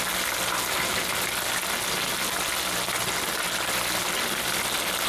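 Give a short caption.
Panko-breaded bull testicles deep-frying in hot oil in a cast-iron skillet: a steady sizzle with fine crackling throughout.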